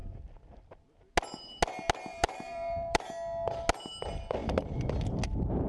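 A string of pistol shots in quick succession at steel targets, the struck steel plates ringing with a metallic clang after the hits. After a brief lull near the start the shots come fast over about two and a half seconds, then a few quieter knocks follow.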